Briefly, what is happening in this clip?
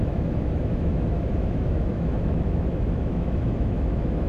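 Steady low rumble of airflow and engine noise inside a Boeing 737-800 cockpit on final approach.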